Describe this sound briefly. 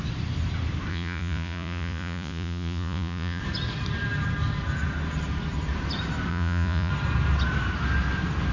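A motor engine runs with a steady low rumble.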